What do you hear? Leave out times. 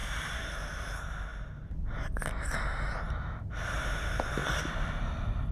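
Heavy breathing.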